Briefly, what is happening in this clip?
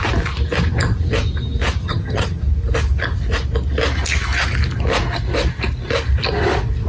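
Close-up chewing and biting of crisp fried battered food, tempura and egg-coated fried zucchini: a dense run of sharp crunches.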